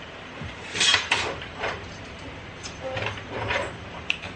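Hydraulic floor jack being worked under a car to lower it: a handful of short scraping, clunking strokes from the jack and its handle, with a sharp click near the end.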